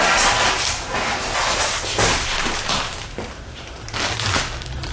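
Plastic wrapping rustling and light knocks as wrapped fishing rods are lifted and handled, loudest in the first second and then fading to a few soft clicks.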